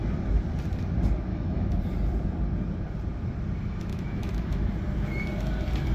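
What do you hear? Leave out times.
GT6NU low-floor tram under way on the rails: a steady, loud rumble of wheels and running gear.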